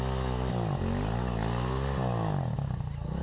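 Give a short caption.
Trail motorcycle engine running at a standstill and being revved up and down repeatedly, its pitch rising and falling.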